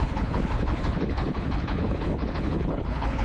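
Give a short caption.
Small fishing boat's engine running steadily, a constant low rumble.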